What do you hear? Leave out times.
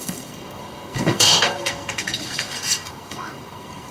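Hands working a raw mutton carcass and pushing a green twig through the meat to pin it shut: rustling and scraping of wet meat and twig.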